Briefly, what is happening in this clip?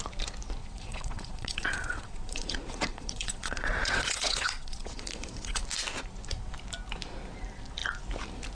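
Close-up eating sounds of raw spiny lobster meat: biting and chewing, with frequent short clicks and crackles from the tail shell as the meat is pulled out of it.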